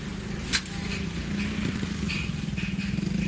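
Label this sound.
motorcycle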